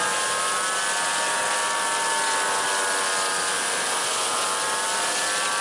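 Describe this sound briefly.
GreenTec RC 162 rotor hedge cutter on a tractor's boom arm running as it trims a hedge: a high whine that wavers up and down in pitch over a steady rushing noise.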